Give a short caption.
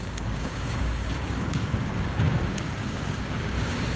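Meat sizzling on a charcoal grill, a steady hiss over a low rumble.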